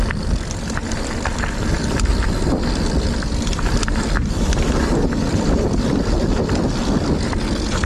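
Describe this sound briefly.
Wind rushing over a helmet- or body-mounted action camera while a full-suspension mountain bike descends a dirt trail, with tyres rolling over the ground and scattered clicks and rattles from the bike.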